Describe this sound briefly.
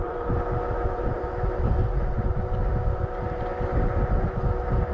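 Motorcycle engine running at a steady cruise.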